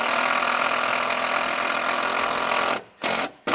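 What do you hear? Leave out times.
Cordless impact driver running a self-tapping screw into thick metal.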